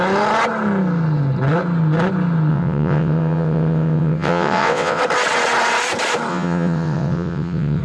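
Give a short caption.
Nissan Skyline R32 GT-R's RB26 straight-six, converted to a big single turbo with big cams, revved over and over by the driver.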